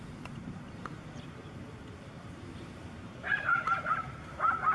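Dogs of a free-roaming pack barking and yelping, in two short bouts of sharp calls a little past halfway through.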